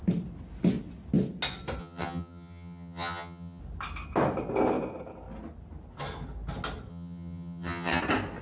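A few soft footsteps, then dishes and a pot clinking and knocking at a kitchen counter in separate clatters, some with a short ring.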